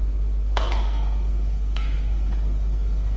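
A few sharp clicks from operating the whiteboard software, spaced a second or so apart, the loudest about half a second in, over a steady low electrical hum.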